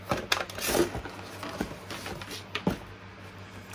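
Cardboard speaker packaging being handled and moved, with a few light knocks and rustles; the sharpest knock comes about three seconds in.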